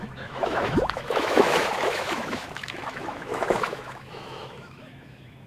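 Quick, heavy splashing of legs wading and running through knee-deep swamp water, dying down about three and a half seconds in.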